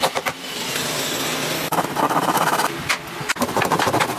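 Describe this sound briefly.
Hammer driving nails into a wooden frame.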